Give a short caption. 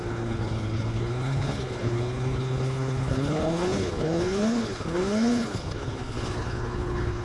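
2004 Polaris RMK 800's two-stroke 800 engine revving up and down again and again as the throttle is worked.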